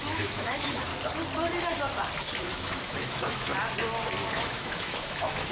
Poschiavo, bar + gelateria - Poschiavo, Bar + Gelateria
Bar, Gelateria, Kindergeräusche, sitzen in der Bar bei strömendem Regen, Puschlav, Südbünden
Poschiavo, Switzerland